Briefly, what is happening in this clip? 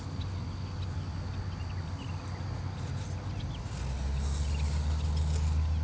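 Outdoor background.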